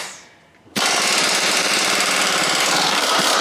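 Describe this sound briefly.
Pneumatic impact wrench hammering as it runs out the bolts holding the upper engine mount to the wheel well and frame.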